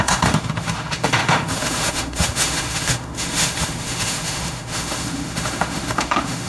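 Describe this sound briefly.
Tomatoes and a head of iceberg lettuce set into a stainless mesh colander in a sink, with scattered light knocks and taps.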